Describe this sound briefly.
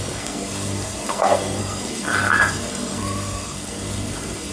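Tomato-and-onion masala frying in ghee in an aluminium karahi, stirred with a wooden spoon, with sharp clatters and scrapes several times as glass spice bowls are tipped and knocked against the pan.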